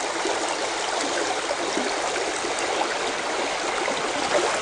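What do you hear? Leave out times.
Shallow mountain stream running over rocks, a steady rushing of water. A handful of short, sharp clicks stand out from it now and then.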